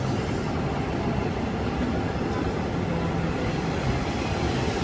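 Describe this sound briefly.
Train running: a steady noise with a low hum underneath and no sudden events.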